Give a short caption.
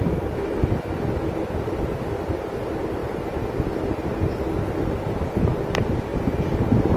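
Casablanca Zephyr five-blade ceiling fan running with a steady rush of air.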